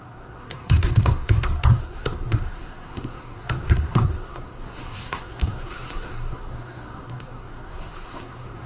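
Typing on a computer keyboard: a run of key clicks for a few seconds, thinning out to a few scattered taps in the second half.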